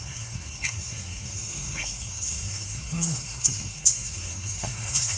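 Steady insect drone in forest undergrowth, a thin high whine over a hiss, with about half a dozen short, high squeaks and chirps scattered through.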